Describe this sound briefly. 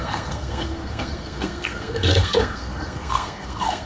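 Close-up eating sounds of colored ice.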